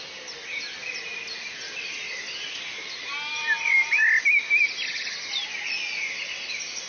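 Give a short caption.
Birds singing over a steady background hiss.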